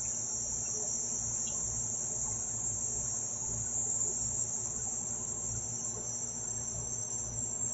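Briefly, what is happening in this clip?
A steady, high-pitched chorus of crickets.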